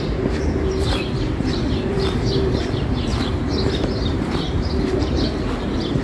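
Small birds chirping, short high chirps repeating several times a second, over a steady low hum of city ambience.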